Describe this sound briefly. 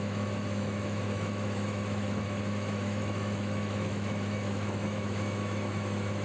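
New Holland 3630 Super Plus tractor's three-cylinder diesel engine running under way at a fixed throttle, an even, unchanging drone heard from the driver's seat.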